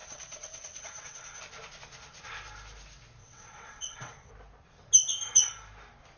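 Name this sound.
jar shaking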